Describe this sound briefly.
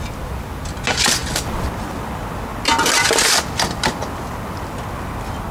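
A spade scooping soil out of a metal wheelbarrow and tipping it onto a soil mound, making short bouts of gritty scraping and crunching.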